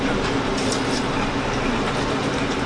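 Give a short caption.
Hard-candy syrup of sugar and corn syrup boiling in a copper kettle, a steady bubbling hiss.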